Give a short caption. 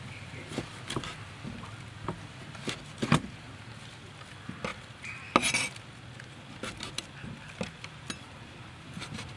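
Cleaver chopping squid on a wooden cutting board: irregular knocks of the blade striking the board.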